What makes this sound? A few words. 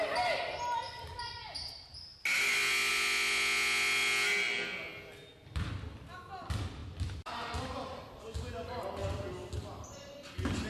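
scoreboard horn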